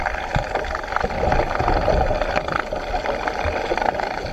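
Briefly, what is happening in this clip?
Muffled underwater water noise with gurgling, heard through a submerged camera.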